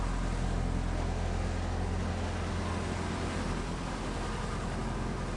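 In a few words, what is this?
truck engine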